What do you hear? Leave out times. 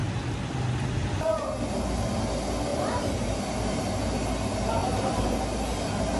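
Steady background rumble with indistinct voices.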